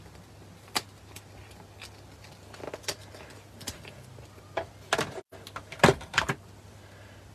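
Scattered light clicks and taps of hard plastic craft supplies being handled and set down on a craft mat: a clear plastic stamp-set case with rubber stamps, and a stamping block. The clicks are loudest and closest together about four and a half to six seconds in.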